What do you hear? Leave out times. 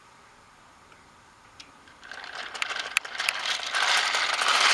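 Battery-powered TrackMaster toy train's motor and gears running as it pulls its trucks along plastic track: a few faint clicks.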